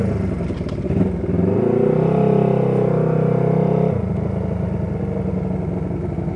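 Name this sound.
motorcycle engine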